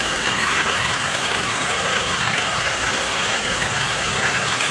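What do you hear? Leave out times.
Steady hiss of running water, even and unbroken throughout.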